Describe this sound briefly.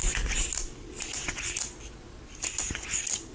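Close-miked ASMR mouth sounds: irregular wet clicks and lip smacks, with stretches of soft hissing.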